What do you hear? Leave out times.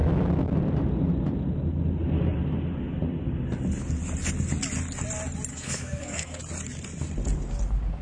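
A rocket strike on a high-rise apartment block: a sudden loud blast.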